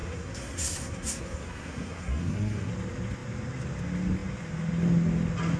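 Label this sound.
truck engine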